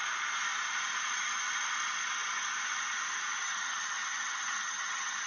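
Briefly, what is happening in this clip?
Cuchen electric pressure rice cooker venting steam through the valve on its lid: a steady hiss that slowly fades, in the last minutes of the cooking cycle.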